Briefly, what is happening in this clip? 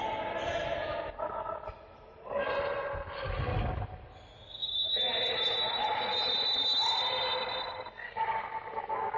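Voices calling out in a sports hall during a handball match, with a handball bouncing on the court.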